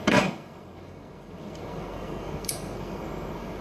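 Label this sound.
socket ratchet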